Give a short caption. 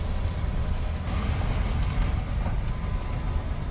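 Steady low engine and road rumble inside the cab of a Class C motorhome driving slowly over gravel.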